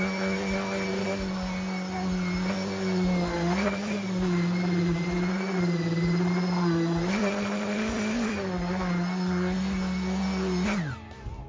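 Makita random orbital sander running on an end-grain hardwood cutting board, a steady motor hum whose pitch rises briefly twice. It is switched off about eleven seconds in and winds down.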